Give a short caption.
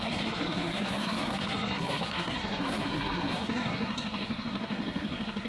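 Hangkai 6.5 hp four-stroke outboard motor running at low throttle in forward gear during its break-in, with a steady rapid firing beat and its propeller churning the water in a test barrel.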